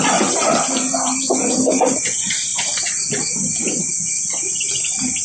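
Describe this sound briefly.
Crickets chirring in a steady high-pitched chorus, with a few faint snaps from the cooking fire roasting the eggplant.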